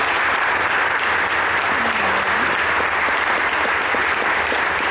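Audience applauding steadily, with one pair of hands clapping close to the microphone.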